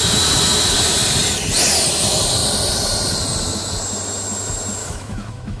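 The 80 mm electric ducted fan of an FMS Futura RC jet runs at high throttle on its takeoff run: a loud, steady rushing whine with a high tone. It rises in pitch about one and a half seconds in, then fades near the end as the jet rolls away.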